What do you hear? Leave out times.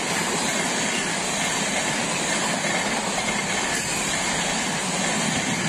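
LHB parcel van coaches of a passing train running by at speed close by: a loud, steady rumble and rush of wheels on rail.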